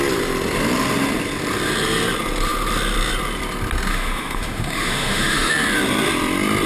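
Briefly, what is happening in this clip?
Dirt bike engines running and revving up and down through the gears on a trail ride. A few sharp knocks come through, about four over the stretch.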